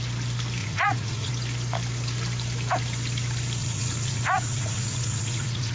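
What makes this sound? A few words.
water drip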